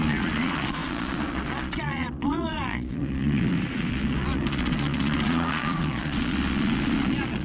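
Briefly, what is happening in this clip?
Film battle soundtrack: bursts of heavy machine-gun fire from a B-17's waist guns over the steady drone of the bomber's piston engines.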